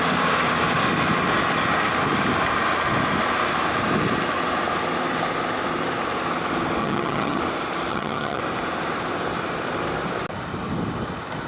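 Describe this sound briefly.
Kubota M6040SU tractor's four-cylinder diesel engine running steadily under load as it pulls a tiller through wet paddy mud.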